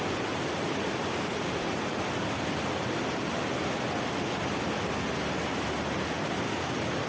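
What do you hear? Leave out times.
Fast-flowing floodwater rushing through a concrete channel and pouring over its wall.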